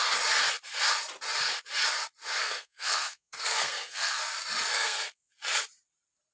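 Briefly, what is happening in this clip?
Dogs eating from bowls on gravel.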